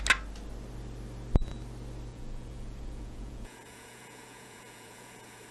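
Static noise: a low hum with a few crackles, a loud sharp knock about one and a half seconds in, then a steady faint hiss with a thin hum from about three and a half seconds in.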